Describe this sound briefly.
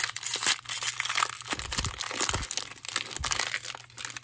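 Plastic cello-pack wrapper of a 30-card NBA Hoops trading card pack crinkling and tearing as it is ripped open by hand.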